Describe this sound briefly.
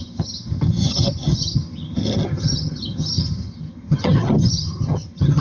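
Knocks, clicks and handling noise from hands and tools working at the tailgate handle's bolts and nuts, close to the microphone.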